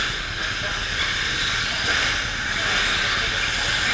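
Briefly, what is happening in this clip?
1/10-scale electric 2WD short course RC trucks racing on an indoor clay track: a steady hiss and whir of motors and tyres on dirt.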